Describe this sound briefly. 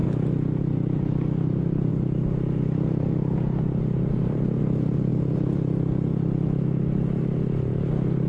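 Honda Grom's small single-cylinder engine running steadily while riding.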